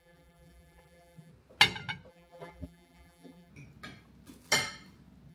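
Tableware clinking at a meal: a few scattered light taps and two sharp clinks, one a little over one and a half seconds in and a louder-sounding one about four and a half seconds in, each ringing briefly.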